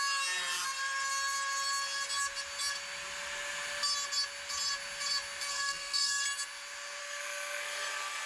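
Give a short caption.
Handheld rotary tool grinding out the inside of a 2-inch PVC pipe fitting so the pipe can slide through it. The motor whines steadily and rasps on the plastic, getting louder and quieter as the bit bites and eases off.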